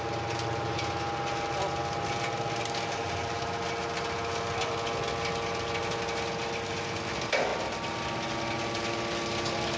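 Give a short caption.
Hydraulic metal baler's power unit running.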